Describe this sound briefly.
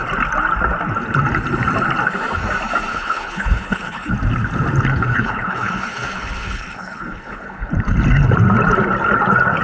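Scuba diver's regulator breathing underwater.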